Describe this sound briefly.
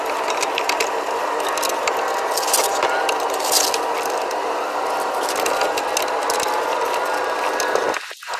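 Steel bolts being run in and tightened on a brake caliper mounting bracket with a socket wrench.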